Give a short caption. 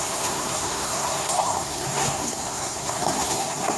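Carrot halwa cooking in ghee in a pot, a steady sizzling hiss.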